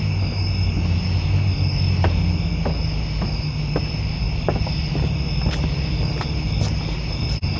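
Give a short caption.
Night chorus of crickets and other insects, a steady high-pitched drone. A low steady hum lies underneath, and scattered light clicks and knocks come as the plane is handled.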